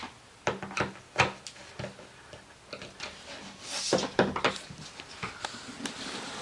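Scattered clicks and knocks from wooden Murphy bed panels being handled and screwed together with a hand screwdriver, with a brief rub across the wood about four seconds in.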